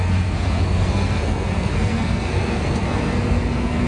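Heavy diesel machinery running steadily with a low drone during a concrete U-girder lift, with a faint whine coming in during the second half.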